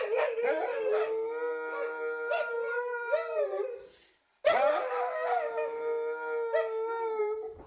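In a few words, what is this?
dog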